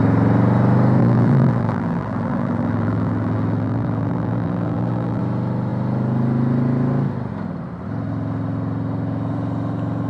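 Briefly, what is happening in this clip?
Harley-Davidson Electra Glide Standard's V-twin engine pulling the bike along under way, with wind rush.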